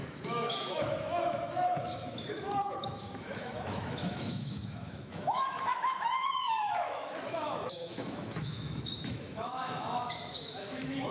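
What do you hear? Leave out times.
A basketball being dribbled and bouncing on a hardwood gym floor during full-court play, with players' shouts mixed in, echoing in a large gym.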